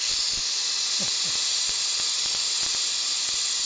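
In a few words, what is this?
vacuum brake bleeder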